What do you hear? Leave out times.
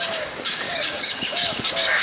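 Several birds calling together: short harsh calls repeating at a steady pace, with many quick high chirps over them.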